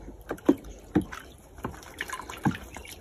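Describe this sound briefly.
Young Australian wood ducks bathing in a shallow plastic paddling pool.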